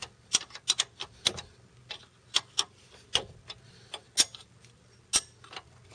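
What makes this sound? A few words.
wrench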